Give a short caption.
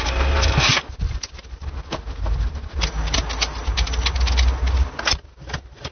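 Handling noise from a stripped-down DVD drive's plastic tray and metal frame, worked by gloved hands: scattered clicks and rattles.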